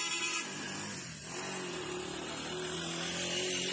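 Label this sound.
road traffic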